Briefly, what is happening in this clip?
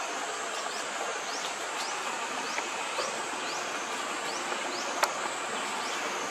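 Forest insect ambience: a steady high-pitched insect drone.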